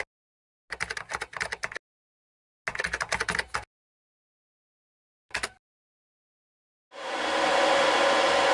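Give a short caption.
A 3D printer running while laying down a print.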